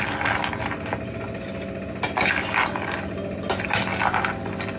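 A metal spoon scraping and clinking against a stainless steel bowl as a moist sprouted-bean salad is stirred, with a few sharper clinks in the second half.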